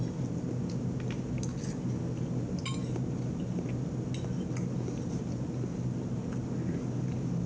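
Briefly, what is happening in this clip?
A metal fork clicking and scraping on a plate while picking up broccoli and cauliflower: scattered sharp clicks.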